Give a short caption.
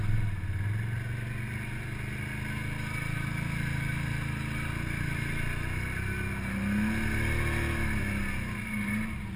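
ATV engine running under way over rough, muddy ground, its pitch rising and falling repeatedly with the throttle.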